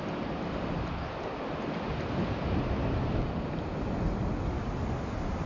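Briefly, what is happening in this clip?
Wind buffeting the microphone.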